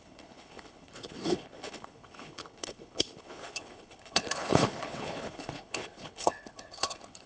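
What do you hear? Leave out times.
A loaded Savotta Jaakari backpack being closed and strapped up by hand: scattered clicks and rustles of straps and buckles.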